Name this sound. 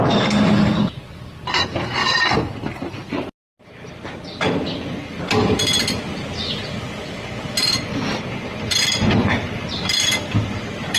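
ratchet wrench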